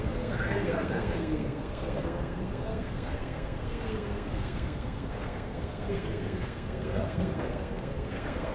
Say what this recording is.
Sound effects > Human sounds and actions
20250326 CarrerdeSantAdria Humans Traffic Construction Monotonous
Urban Ambience Recording in collab with Martí i Pous High School, Barcelona, March 2025, in the context of a sound safari to obtain sound objects for a sound narrative workshop. Using a Zoom H-1 Recorder.
Construction, Humans, Monotonous, Traffic